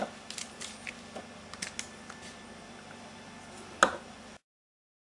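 Handling noise of lab work: scattered light clicks and taps, with one sharp, louder knock about four seconds in, over a faint steady hum. The sound cuts off suddenly about a second before the end.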